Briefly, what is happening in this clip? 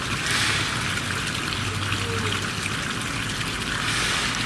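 Steady hiss of running water.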